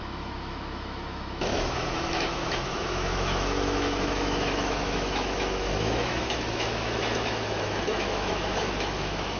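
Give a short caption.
A vehicle engine running steadily, with a few knocks in the first part.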